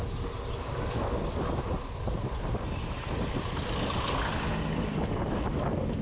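Wind buffeting the microphone of a mountain bike rider at speed, over a steady rumble of tyres on concrete road. About two and a half seconds in, a hiss rises for a couple of seconds as a van and a car pass close alongside.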